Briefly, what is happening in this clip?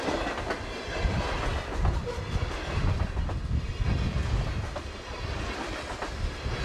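Freight cars of a Buffalo & Pittsburgh Railroad train rolling past at speed: steel wheels clattering over the rail joints and crossing, with a heavy rumble that swells and fades as each car goes by.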